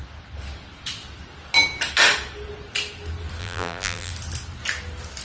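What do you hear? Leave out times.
Scattered clicks and clinks of chopsticks and spoons against ceramic bowls at a meal.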